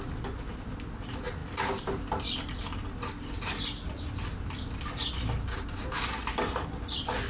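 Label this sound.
bird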